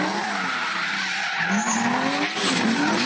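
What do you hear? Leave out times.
Drift cars sliding sideways on tarmac: the engines rev up and down over and over as the drivers hold the slides, over a continuous tyre squeal.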